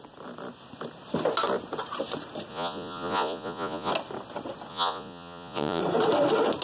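Cotton fabric rustling with a few sharp clicks as the clipped pieces are handled and set under the presser foot of a domestic sewing machine. About five and a half seconds in, the sewing machine starts stitching.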